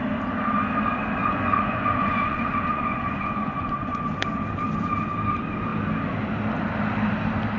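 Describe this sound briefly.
Boeing 777 jet engines running steadily as the airliner rolls along the runway, with held tones in the engine noise.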